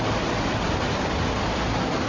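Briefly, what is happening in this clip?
Mountain stream rushing over rocks.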